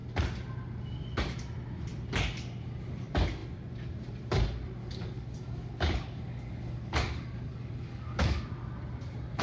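Feet landing from two-footed hops on a hard tiled hallway floor: about nine dull thuds, roughly one a second, spaced a little wider near the end. A steady low hum runs underneath.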